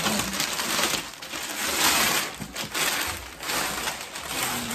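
Gift wrapping paper being torn and crumpled off a cardboard box, in several rustling, crackling bursts.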